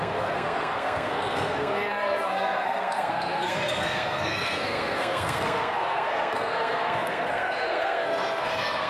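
Volleyball being struck during a rally, with the constant chatter and calls of players and spectators echoing in a large gymnasium hall.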